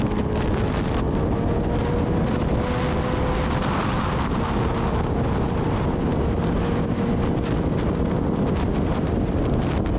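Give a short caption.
Heavy wind noise on the microphone over a Kawasaki Ninja ZX-10R's inline-four engine running at speed, its pitch slowly rising and falling.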